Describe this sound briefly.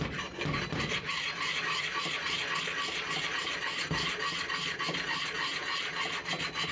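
A round axe sharpening stone (puck) scrubbed back and forth by hand over the rusty steel head of a Collins double-bit axe, cleaning off the rust.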